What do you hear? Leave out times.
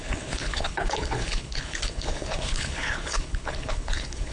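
Close-up chewing and mouth sounds of someone eating a gravy-dipped burger by hand, with many irregular sharp clicks and smacks.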